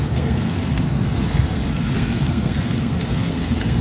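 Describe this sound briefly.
Raw ground pork sizzling steadily in a hot frying pan of sautéed vegetables, with a few light scrapes and taps from a slotted spatula spreading the meat out.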